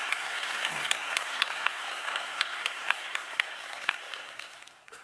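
Audience applauding in a large hall, individual claps standing out in the crowd's clapping; the applause thins and dies away near the end.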